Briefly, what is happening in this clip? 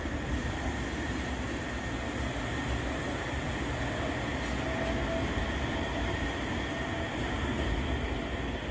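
Cologne KVB light-rail trains running through an underground station: a steady low rumble of steel wheels on rail.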